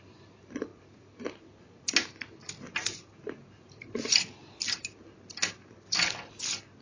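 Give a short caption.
Bombay-brand slate pencils being bitten and chewed.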